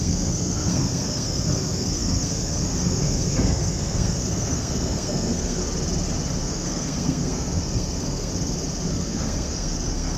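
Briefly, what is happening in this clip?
A steady, high insect chorus over the low, even rumble of a slow-moving freight train of Nippon Steel's Kurogane Line running past, with a few scattered knocks from the wheels and wagons.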